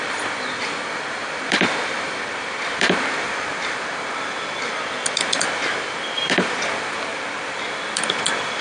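Computer keyboard keys and mouse clicks, sharp and scattered: single strokes and pairs, with a quick run of four about halfway through.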